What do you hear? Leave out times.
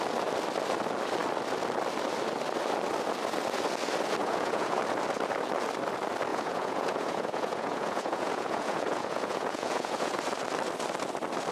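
Steady rushing wind noise on a roof-mounted camcorder's microphone as the car drives at road speed, with a crackly edge from the airflow buffeting the mic and tyre and road noise beneath it.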